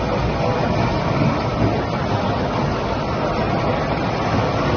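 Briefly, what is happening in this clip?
Steady mechanical running noise of a jerrycan filling line and its slat-chain conveyor.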